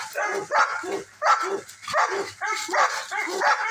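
Dogs vocalizing in rough play-fighting: a rapid run of short barks, about three a second.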